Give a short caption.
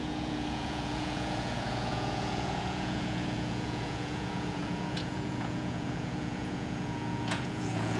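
New Holland E26 mini excavator's diesel engine running steadily while the machine tracks and works its boom, with hydraulic and track noise.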